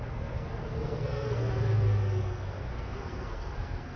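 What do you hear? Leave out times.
Highway traffic passing.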